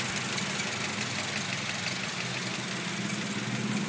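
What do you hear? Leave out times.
A Toyota Yaris's 1.5-litre four-cylinder VVT-i engine idling steadily, heard from over the open engine bay.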